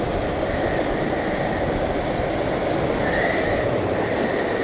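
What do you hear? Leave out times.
Sea surf washing against the rocks below, a steady rushing.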